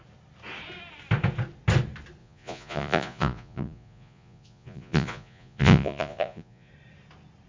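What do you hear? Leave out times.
Irregular knocks and thumps from loading laundry into a front-loading washing machine: clothes pushed into the drum, a plastic detergent jug handled and the washer door shut.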